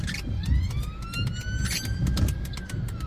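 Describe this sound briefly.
An emergency-vehicle siren wailing, its pitch sliding slowly down, up and down again, heard from inside a stationary car over the low rumble of the cabin.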